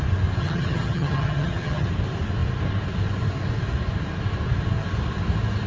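Steady low rumble of a vehicle running.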